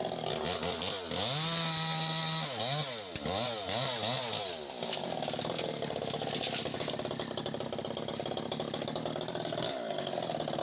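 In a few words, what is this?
chainsaw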